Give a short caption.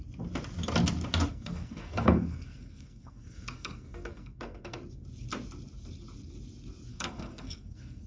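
Plastic cover panels of an HP 4001 laser printer being pried off and unclipped by hand, giving scattered clicks, snaps and knocks.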